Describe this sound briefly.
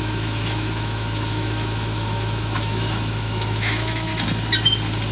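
JCB 3DX backhoe loader's diesel engine running steadily under hydraulic work, easing off briefly a few times, with occasional sharp knocks and clatters as dirt and stones from the backhoe bucket drop into the steel body of a tipper truck.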